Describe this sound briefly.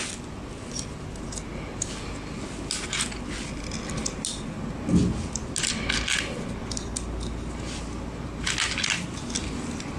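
Sembo plastic mini building bricks (LEGO-compatible) clicking as they are snapped together and handled: scattered sharp clicks and short clicking clusters, irregularly spaced, over a quiet background.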